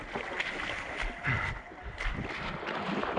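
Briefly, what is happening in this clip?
Splashing and sloshing of legs wading through shallow muddy water, with wind buffeting the microphone.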